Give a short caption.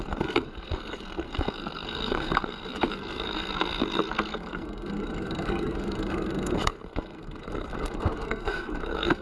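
Mountain bike riding down a rocky singletrack, heard from a camera fixed to the bike: tyres rolling over stones and dirt, with many rattles and knocks from the bike over the bumps.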